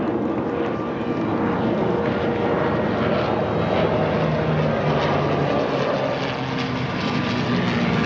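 Distant military aircraft of an airshow heritage flight passing overhead: a steady engine drone.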